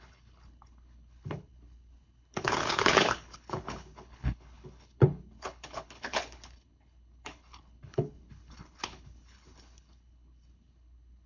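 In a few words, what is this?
playing cards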